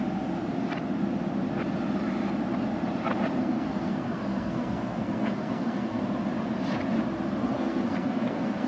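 JCB backhoe loader's diesel engine running steadily under work, with scattered sharp metallic clicks and knocks from the moving bucket and arm.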